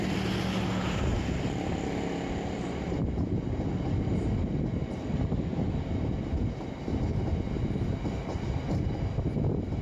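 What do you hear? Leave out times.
Freight train of red bogie box wagons rolling past, the wheels clattering and knocking over rail joints and points in an uneven run.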